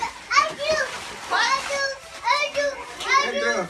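Young children's high-pitched voices: short squeals and calls about once a second, arching up and down in pitch, without clear words.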